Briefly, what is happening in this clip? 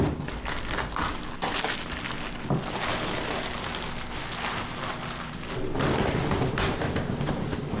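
Hand food preparation in a restaurant kitchen: crinkling and rustling with scattered clicks and knocks.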